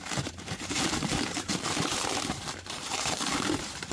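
Clear cellophane wrapping crinkling and crackling as it is handled and pulled off a small circuit board, a dense, uneven run of crackles.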